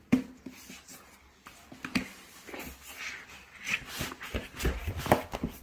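A cardboard smart-lock box being handled and tipped: scattered light knocks, scrapes and rustles of cardboard, with a sharp tap shortly after the start.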